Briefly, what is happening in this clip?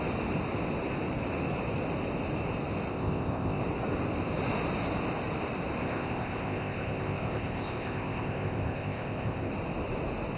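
Heavy hurricane-driven storm surf: waves breaking and foam washing up the beach in a loud, steady rush.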